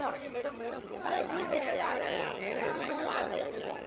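Several voices talking and calling out over one another: the chatter of photographers crowding round.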